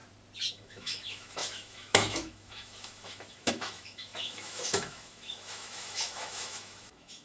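A screwdriver prying a cover plate out of a wall recess: short scraping and scratching, with three sharp knocks of the plate and tool against the wall, the loudest about two seconds in.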